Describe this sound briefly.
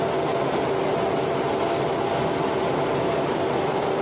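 Steady, unvarying noise inside an F/A-18 Hornet's cockpit in flight: engine and airflow noise with a constant hum of a couple of tones over it.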